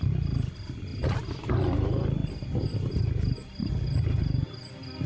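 Lions growling over a zebra kill in repeated low rumbling bouts, which stop about four and a half seconds in.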